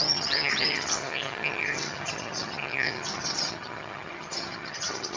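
Indian silverbills chirping: short, high, falling chirps in quick runs, a flurry at the start and another near the end, with single calls between.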